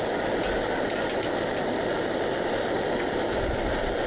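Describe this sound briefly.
Bialetti moka pot brewing, with a steady rushing, bubbling noise as the coffee comes up through the spout.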